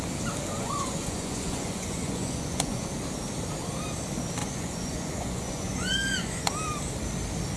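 Baby monkey giving short, high calls that rise and fall, calling for its mother: a faint one about half a second in and a louder pair about five and a half seconds in. A steady low rumble runs underneath, with a few faint clicks.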